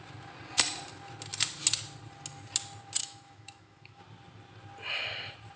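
Sharp metal clicks of Japanese butterfly shears being handled, about eight separate clicks scattered irregularly, with a short rustle about five seconds in.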